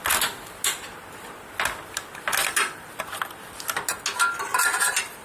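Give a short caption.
Irregular sharp clicks, taps and small clatters as a screwdriver pries plastic wire connectors off terminals and knocks against the sheet-metal frame of a Daewoo microwave oven being taken apart.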